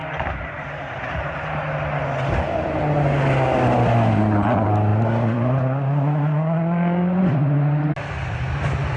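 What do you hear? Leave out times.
Historic rally car engines passing one after another on a wet tarmac stage, each dropping in pitch as the car brakes for the chicane and rising again as it accelerates away.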